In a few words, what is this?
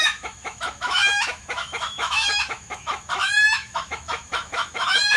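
chicken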